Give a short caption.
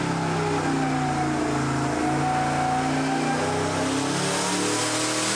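Twin-turbo 427 cubic-inch LS V8 running under full load on an engine dyno during a power sweep. Its note rises slowly in pitch.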